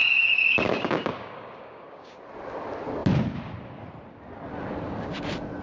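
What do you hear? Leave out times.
Homemade fireworks rockets going off.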